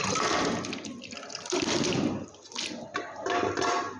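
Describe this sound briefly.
Broth and steamed beef pieces being poured from a cooking pot into a karahi.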